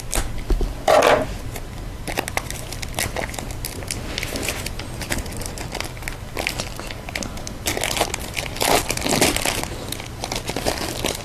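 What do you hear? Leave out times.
Clear plastic shrink wrap being torn and peeled off a deck of cards, crinkling and crackling in irregular bursts, with a few sharp snaps.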